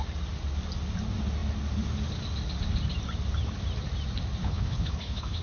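Outdoor ambience of small creatures calling: scattered short bird chirps and a rapid, evenly pulsed high trill that comes and goes, over a steady low rumble.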